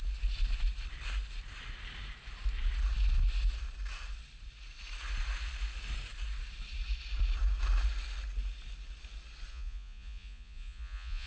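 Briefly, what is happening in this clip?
Wind buffeting a GoPro's microphone while skiing downhill, with the hiss of skis scraping and carving on packed snow swelling and fading with each turn.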